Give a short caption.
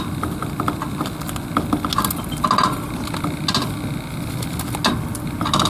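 Budgerigar feeding in a ceramic bowl: irregular small clicks and taps of its beak picking at seeds and knocking the bowl, a few louder than the rest.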